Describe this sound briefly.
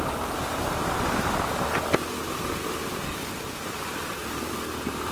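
Yamaha Ténéré 250's single-cylinder engine running in slow traffic, revving up several times as the bike pulls away, over the general noise of surrounding traffic.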